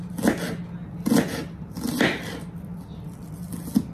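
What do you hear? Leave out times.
Kitchen knife chopping an onion on a cutting board.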